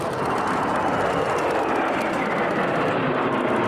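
Six Kawasaki T-4 jet trainers, each with twin turbofan engines, flying overhead in a formation climb: steady jet engine noise that grows a little louder about half a second in.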